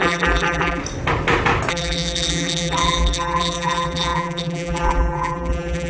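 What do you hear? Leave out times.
Light clinking and clicking, like small hard objects knocking together.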